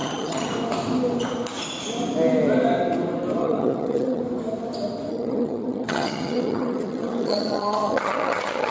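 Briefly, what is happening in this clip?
Indistinct voices of spectators talking, with the short clicks of a table tennis ball striking bats and table during play.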